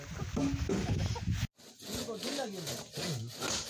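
Axes striking and splitting firewood logs, with two sharp blows in the first second and a half. After a sudden break, a hand saw works back and forth through a log in repeated rasping strokes.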